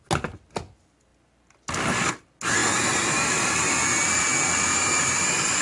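Electric food chopper with a push-down motor head chopping fresh shepherd's purse greens in its bowl. After a couple of clicks as the motor head is seated, the motor gives one short pulse about two seconds in, then runs steadily with a whine from just before three seconds in.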